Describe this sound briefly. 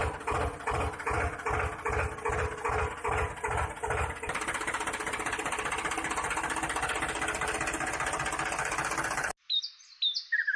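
Tractor engine sound.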